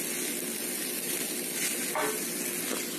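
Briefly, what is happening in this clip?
Scrambled eggs sizzling in a cast-iron skillet while a wooden spoon stirs and scrapes them, with scattered knocks and scrapes of the spoon against the pan.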